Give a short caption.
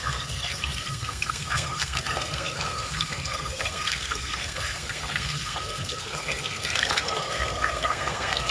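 Water from a garden hose spraying steadily onto a bonsai's exposed root ball and splashing through the roots as the soil is washed off them.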